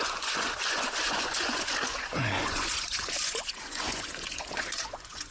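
Long-handled perforated sand scoop dug into the bottom of shallow water and lifted out: splashing and sloshing, then water draining from the scoop of mud, quieter with scattered drips in the last couple of seconds. A short vocal sound comes about two and a half seconds in.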